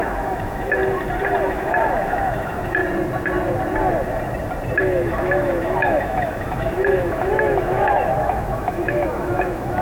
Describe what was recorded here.
University campus. Local students tradition is that freshly graduated engineer or master of science must be thrown into the Kortowskie lake by his collegues. Also in winter...